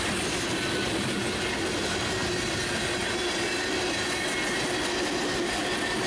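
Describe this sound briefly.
Norfolk Southern freight train's locomotive horn sounding for a grade crossing, with diesel engine rumble beneath.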